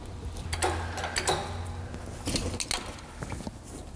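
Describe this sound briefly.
A handful of sharp, irregular metal knocks and clunks as a manual transmission is worked onto the back of the Mini Cooper S's N14 engine, over a low steady hum.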